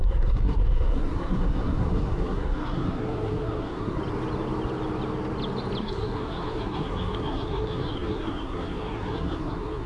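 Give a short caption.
Honeybee colony on an open brood frame humming steadily at one pitch.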